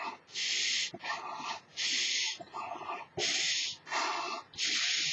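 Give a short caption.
A person blowing up a large latex duck-figure balloon by mouth, breath after breath.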